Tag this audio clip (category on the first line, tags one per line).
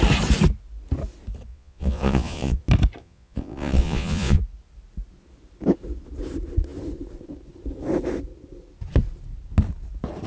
Sound effects > Objects / House appliances
bill
H5
note
XY
Zoom-H5